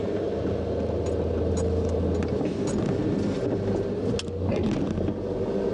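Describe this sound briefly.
A 1992 Ford Ranger's 2.9-litre V6 running, heard from inside the cab as the truck drives and pushes snow with its plow. Scattered clicks and rattles run through the steady engine sound.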